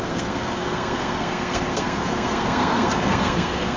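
Steady low hum of a car idling at a traffic light, heard from inside its cabin, with other cars passing in front. Two faint clicks come about two seconds in.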